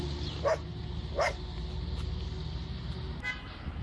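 Street dog barking twice, short sharp barks about three-quarters of a second apart, over a steady low rumble.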